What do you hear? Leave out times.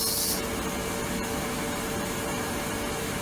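Ultrasonic cleaning tank running: a loud high hiss over a steady hum. The sound starts abruptly.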